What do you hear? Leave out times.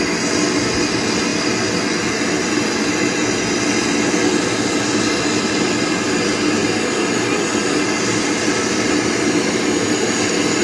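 MAP-gas torch burning with a steady, even rush, opened up high to heat a steel-to-copper compressor tube joint for brazing.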